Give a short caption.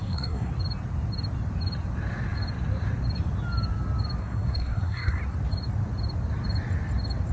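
Outdoor dusk ambience.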